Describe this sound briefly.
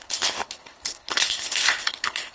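Foil wrapper of a Pokémon Hidden Fates booster pack crinkling and tearing as it is ripped open by hand.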